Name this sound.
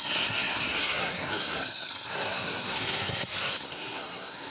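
insects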